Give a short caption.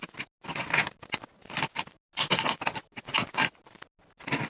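Scissors snipping through strips of a thin green plastic bottle: many short, sharp cuts at an irregular pace.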